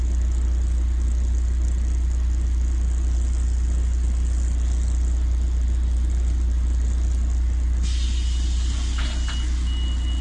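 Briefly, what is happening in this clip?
Solaris Urbino 12 city bus heard from inside the passenger cabin.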